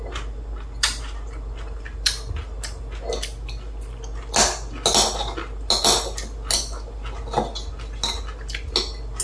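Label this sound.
chopsticks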